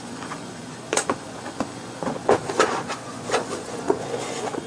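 Irregular clicks and knocks of an induction cooker's plastic housing, control panel and glass top being handled and loosely fitted back together for a test, the loudest knock about halfway through.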